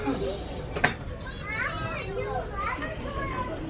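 Background chatter of children's voices, quieter than the narration, with a single sharp click about half a second in.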